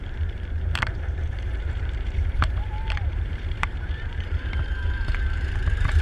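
B&M wing coaster train climbing the chain lift hill: a steady low rumble with a few sharp clicks, the train reaching the crest near the end.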